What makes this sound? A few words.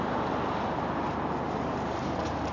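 traffic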